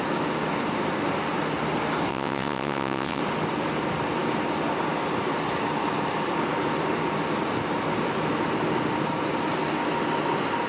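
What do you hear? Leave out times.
Fire engine's diesel engine running steadily in the firehouse bay: an even, unbroken drone with a constant high whine over it.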